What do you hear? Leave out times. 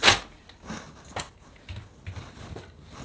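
Light knocks and clicks of kitchen handling, dishes and utensils being picked up and set down.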